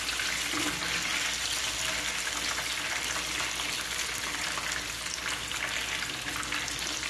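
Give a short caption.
Breaded chicken nuggets deep-frying in hot oil in a small saucepan, a steady sizzle dotted with fine crackles.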